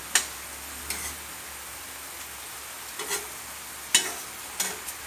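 A metal spatula clinking and scraping against a frying pan as pieces of fried tofu are turned in sauce: several sharp clinks spread through, the loudest about half a second and three and a half seconds in, over a faint steady hiss.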